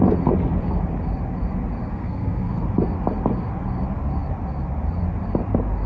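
Distant fireworks going off as scattered dull pops, one pair near the start, three about halfway and two more near the end, over a low steady rumble. A cricket chirps about three times a second throughout.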